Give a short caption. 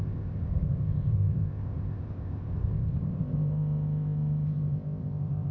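Honda H23A 2.3-litre four-cylinder, heard from inside the cabin, pulling hard through the gears: the revs climb and drop back at each upshift.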